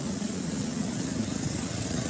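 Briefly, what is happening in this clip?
Steady low rumbling outdoor background noise, even throughout, with no calls or knocks standing out.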